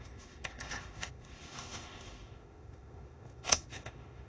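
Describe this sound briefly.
Small craft scissors snipping through cardstock: a handful of sharp, separate snips spread out with pauses between them.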